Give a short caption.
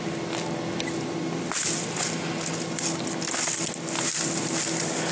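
Irregular crunching and crackling of footsteps in snow and dry brush being trampled, in uneven bursts, over a steady low hum.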